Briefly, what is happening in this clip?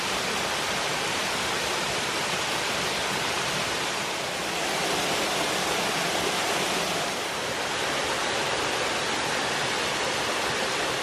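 Creek water running over rocks and a waterfall pouring down a rock face.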